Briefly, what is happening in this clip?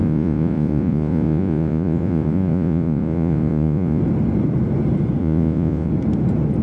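Steady low rumble inside a jet airliner's cabin in cruise, engine and airflow noise.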